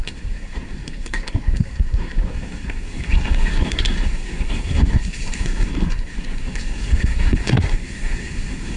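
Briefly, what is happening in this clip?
Mountain bike riding down a rocky dirt singletrack: a low rumble of tyres on dirt with frequent knocks and rattles as the bike hits rocks and roots.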